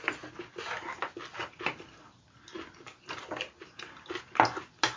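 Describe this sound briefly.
Spoons and chopsticks tapping and scraping against ceramic bowls as two people eat curry rice. Chewing and mouth sounds come between the clinks.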